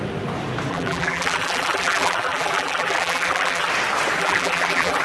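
Audience applause, swelling to full clapping about a second in and holding steady.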